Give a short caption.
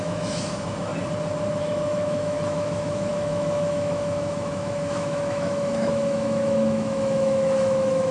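Electric Copenhagen S-train heard from inside the carriage: a steady rumble of wheels on rail under a single motor whine that slowly falls in pitch as the train slows toward a station.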